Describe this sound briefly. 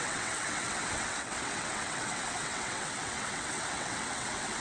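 Mountain stream rushing and splashing over rocks in small cascades: a steady hiss of white water.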